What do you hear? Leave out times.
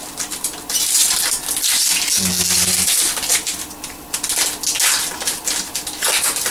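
Hockey card pack wrapper being torn open and crinkled by hand, with the cards inside shuffled, in irregular bursts of crackling and rustling.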